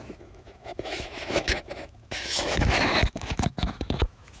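Camera handling noise: irregular scraping and rustling with a few sharp knocks, the two loudest about three and four seconds in.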